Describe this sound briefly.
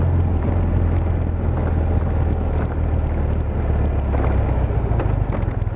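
BMW airhead motorcycle's R80 air-cooled flat-twin engine running under way, with wind and road noise.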